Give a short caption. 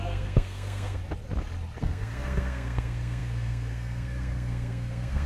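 A van's engine running and revving in swells as it manoeuvres and backs into a driveway.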